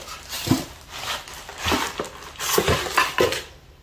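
Packaging being handled as a glass pitcher in a plastic bag is lifted out of its box: rustling, with a series of short knocks and clinks, more of them in the second half.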